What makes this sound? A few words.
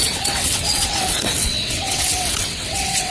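leaf picking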